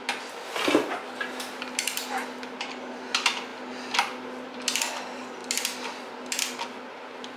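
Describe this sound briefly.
A torque wrench's ratchet clicking in short back-and-forth strokes, run after run, as Loctited bolts on a GM 8.2 10-bolt rear axle's limited-slip differential carrier are run down before being torqued. A steady low hum runs underneath.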